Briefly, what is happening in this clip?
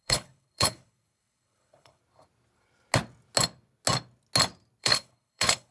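Hammer blows on a flat steel bar, driving a rear wheel bearing into a 1959 Morris Minor hub.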